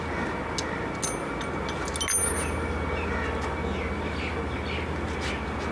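A few light metallic clinks of small steel engine parts being handled, the loudest about two seconds in, over a steady low hum.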